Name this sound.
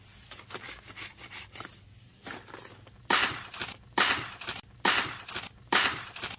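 gunshot sound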